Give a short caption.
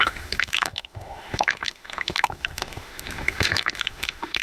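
Water gurgling and sloshing around a submerged action camera.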